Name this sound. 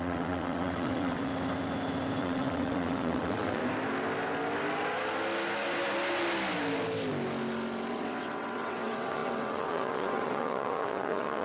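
race car engine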